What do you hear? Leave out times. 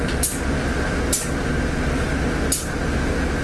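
Steady running noise of a Volvo B8RLE bus heard from inside the cabin, its six-cylinder diesel and ventilation giving an even hum with a constant mid-pitched tone.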